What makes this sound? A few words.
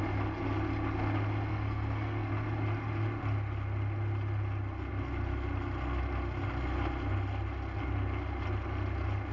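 ATV engine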